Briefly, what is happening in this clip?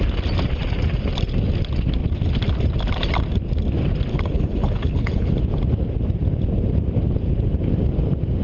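Wind buffeting a GoPro camera's microphone as a Rocky Mountain mountain bike speeds downhill on a dusty dirt trail, mixed with the rumble of knobby tyres on loose dirt.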